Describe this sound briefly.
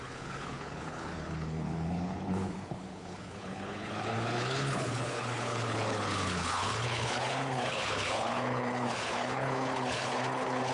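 Fiat 500 Abarth's small turbocharged four-cylinder through a tuned aftermarket exhaust, accelerating hard with the engine pitch climbing and dropping at each gear change.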